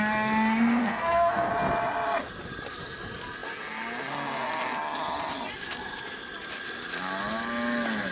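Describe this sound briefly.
Calves bawling in a pen: about seven long moos one after another, some overlapping.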